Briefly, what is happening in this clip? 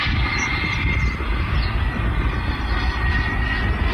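Distant whine of a model jet glider's Jetcentral 90N micro turbine engine in flight, a steady high tone that falls slightly in pitch.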